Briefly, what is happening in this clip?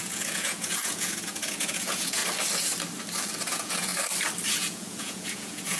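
Scissors cutting through paper in many short, irregular snips, sometimes in quick runs, as a drawn top-hat shape is cut out.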